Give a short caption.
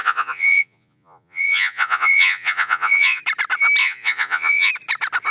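Grey francolin calling.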